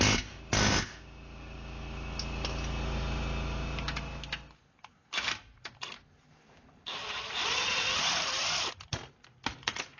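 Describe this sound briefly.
Impact wrench driving a bolt in short hammering bursts.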